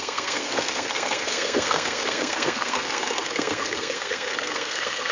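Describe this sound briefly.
Steady rush of running water from a jungle stream, with rustles and knocks from the phone rubbing against clothing and brush.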